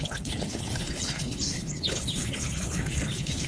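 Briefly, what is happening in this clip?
Water pouring from a watering can's spout onto potting soil and plants in planter boxes, a steady trickle and splash.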